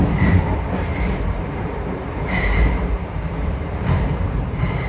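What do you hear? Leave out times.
DART 8510 class electric train running, heard from inside the carriage: a steady low rumble.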